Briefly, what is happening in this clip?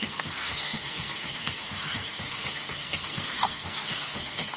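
Dynamixel AX-12 servo motors of a six-legged walking robot whining as the legs move, a faint high whir that wavers with the gait, with a thin steady high tone under it.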